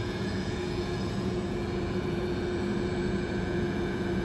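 Automatic 3-ply flat mask machine running: a steady mechanical hum with several constant whining tones from its motors and drives.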